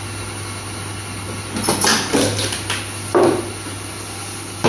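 Battery spot welder firing on nickel strip across cylindrical lithium-ion cells: a few sharp clacks, the two loudest about a second and a half apart near the end, over a steady hum.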